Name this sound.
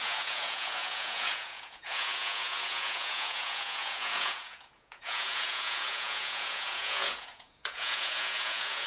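electric ratchet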